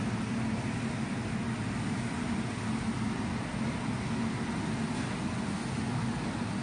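Steady low rumble with a light hiss over it: the running noise of commercial kitchen equipment.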